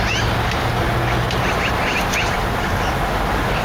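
Birds chirping faintly in short, quick calls over a steady low background hum, with a few faint ticks.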